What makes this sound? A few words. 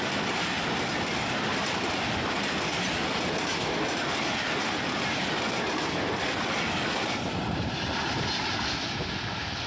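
passenger train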